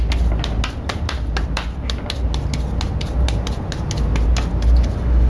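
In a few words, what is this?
hands patting dough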